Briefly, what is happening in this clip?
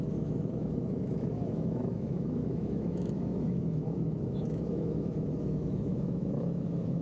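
Motorcycle engines running steadily while riding in a large group at low speed, with an even engine drone and no revving or gear changes.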